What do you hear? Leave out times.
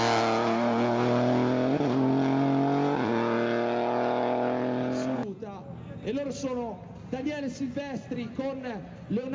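Peugeot 208 Rally4 rally car's engine revving hard, its pitch rising and falling through gear changes as it drives the bends, heard in three stretches with brief breaks between them.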